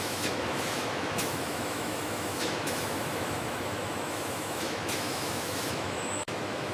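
Steady hissing hum of factory machinery, with a momentary dropout about two-thirds of the way through.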